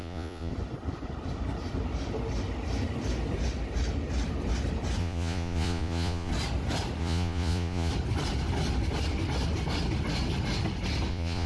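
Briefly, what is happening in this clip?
KiwiRail DL-class diesel-electric locomotives hauling a freight train past.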